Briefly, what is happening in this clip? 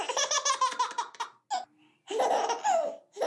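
A baby laughing in repeated high-pitched fits of short bursts, with brief pauses between them.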